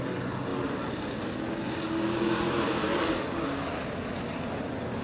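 A pack of race trucks' engines running at speed, the pitch rising and falling slightly as they go by. It swells loudest about two to three seconds in.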